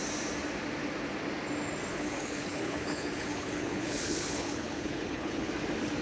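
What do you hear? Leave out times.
Barcelona Metro 4000-series trains running through an underground station.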